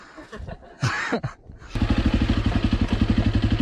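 A motorcycle engine idling with an even, rapid putter of about ten beats a second, coming in suddenly about halfway through; before it, low background noise and a brief voice.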